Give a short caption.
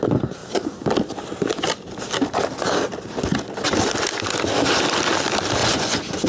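Cardboard shipping box being opened: scattered clicks and scrapes as the taped box is cut with a knife and its flaps are worked open.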